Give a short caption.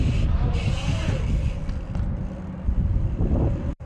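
Bike tyres rolling and swooping across a concrete skatepark bowl, the hiss swelling and fading as the rider carves the walls, over a steady low rumble on the microphone.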